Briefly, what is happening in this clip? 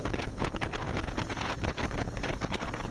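Wind rushing over the microphone of a motorcycle cruising at highway speed, with the engine's steady drone underneath.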